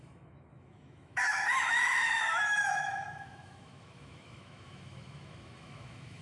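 A gamecock crows once, a single loud call that starts suddenly about one and a half seconds in and lasts about two seconds.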